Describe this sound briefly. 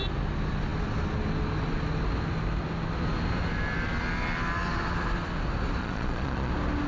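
Kawasaki Z900 sport motorcycle's inline-four engine running steadily at highway cruising speed, heard from the rider's position with heavy wind and road noise.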